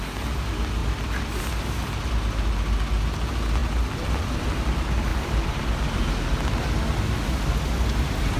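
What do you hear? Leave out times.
Heavy rain falling steadily on a city street.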